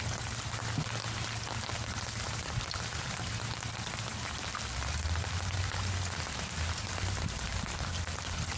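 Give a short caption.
Rain falling on open lake water.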